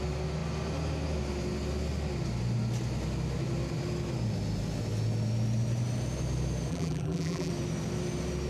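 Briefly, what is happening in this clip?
Interior noise of a LAZ city bus.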